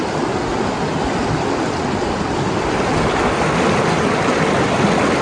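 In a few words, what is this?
river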